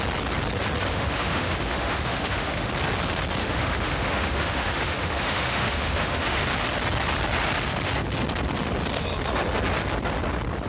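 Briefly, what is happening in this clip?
Steady wind rumble on the microphone and tyre noise on concrete from a Kunray 3000 W 72 V brushless electric go-kart running at speed, with a faint steady motor whine beneath.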